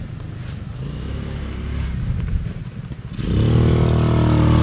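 A child's quad bike engine running, faint at first, then suddenly louder about three and a half seconds in as it revs up and pulls away, holding a steady loud buzz.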